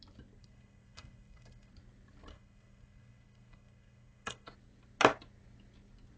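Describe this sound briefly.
Scattered small clicks and taps of a screwdriver and plastic parts as the CD3000's CD mechanism and housing are handled and fitted back together.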